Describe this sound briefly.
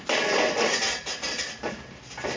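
Long metal tube clanking against a miter saw and metal workbench as it is moved and lifted.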